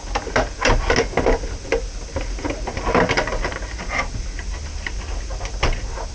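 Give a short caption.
Scattered plastic clicks, taps and scrapes as a screwdriver and hands work the plastic bumper off a Roomba Discovery robot vacuum.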